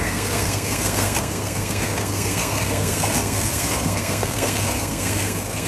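Gloved hands squishing and kneading chicken wings in a wet coating of flour, cornflour and egg in a glass bowl, with the rustle of thin plastic gloves, over a steady low hum.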